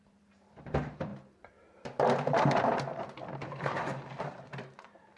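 A plastic pet-food bin knocked open, then dry dog kibble rattling and clattering as it is scooped into a small metal bowl for about three seconds.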